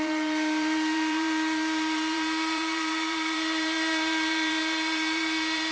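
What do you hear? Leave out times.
Corded oscillating multi-tool running steadily while its blade cuts through the truck's plastic front bumper cover along a tape line.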